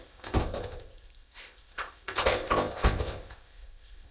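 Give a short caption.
A couple of steps up to a front door.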